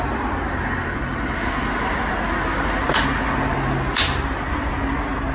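Two sharp plastic clicks about a second apart, the second louder: the bottom panel of a Lenovo Legion Y540 laptop snapping into its clips as it is pressed shut. A steady background hiss runs under them.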